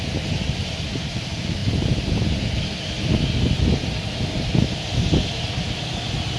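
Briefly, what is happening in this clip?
Combine harvester running as it works a soybean field, drawing closer and growing louder, with a steady low engine note and a higher whine from the threshing machinery. Wind gusts buffet the microphone throughout.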